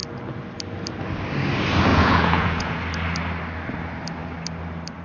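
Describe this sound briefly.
Aprilia RS125 two-stroke motorcycle and Can-Am Outlander 800 ATV launching at full throttle.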